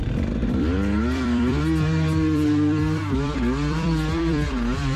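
Two-stroke enduro motorcycle engine revving hard. It climbs in pitch about half a second in, holds high, and drops briefly twice before pulling up again.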